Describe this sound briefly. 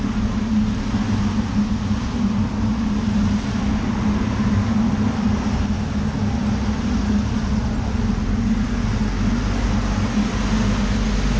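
Steady road noise from cycling on a wet road in the rain: a continuous rumble and hiss of tyres and motor traffic, with cars and a lorry passing close by.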